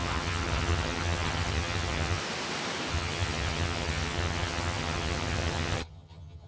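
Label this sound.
water flood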